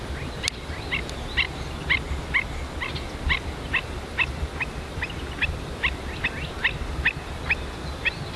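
An unseen bird calling with a run of short, high, falling notes, roughly two a second, stopping near the end, over a low rumble of wind on the microphone.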